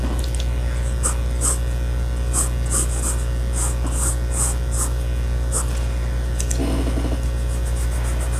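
Graphite pencil drawing short, light strokes on drawing paper, a soft scratch about two to three times a second, turning to quicker rubbing strokes near the end as an eraser works the lines. A steady low hum runs underneath.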